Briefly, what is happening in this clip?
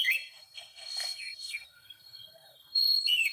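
An Oriental magpie-robin (kacer) singing in loud, clear whistled phrases of quickly sweeping notes.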